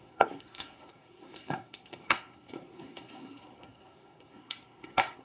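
Plastic spoon stirring pork rinds into a saucy nopal stew in a glazed clay cazuela: irregular sharp knocks and scrapes of the spoon against the clay pot, about six of them, over soft wet squishing of the food.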